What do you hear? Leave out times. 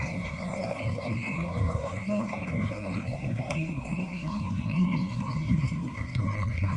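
Shallow rocky stream rushing and burbling over stones in a steady wash of water noise, with gusts of wind over the microphone.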